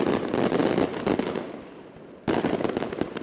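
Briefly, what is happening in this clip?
Daylight fireworks battery.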